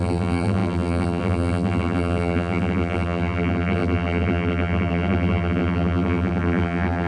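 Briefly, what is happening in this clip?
A steady low machine hum that holds the same pitch and level throughout, with a faint hiss above it.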